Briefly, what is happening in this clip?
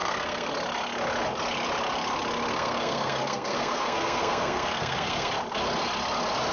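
A Woodland Mills WC68 6-inch PTO wood chipper, driven by a tractor, chewing through a small, dry, somewhat rotten ash branch.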